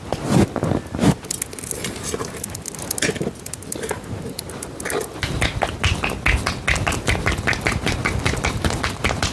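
Roti dough being patted by hand, slapped back and forth between the palms: a quick, even run of sharp slaps, about four or five a second, starting about five and a half seconds in. Before that, only a few scattered light taps and scrapes.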